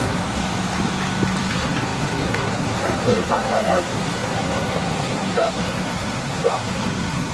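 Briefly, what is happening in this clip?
Field-level sound of an outdoor soccer match: a steady low hum under an even background haze.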